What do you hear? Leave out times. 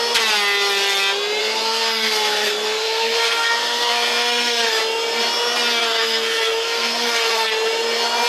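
Electric hand planer shaving a wooden plank: the motor runs at a high whine whose pitch sags and recovers again and again as the blades bite into the wood.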